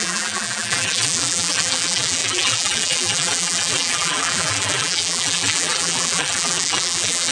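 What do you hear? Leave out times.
Water running from a chrome mixer tap into a sink basin, splashing as blood is washed off hands rubbed under the stream and water is scooped up onto the face.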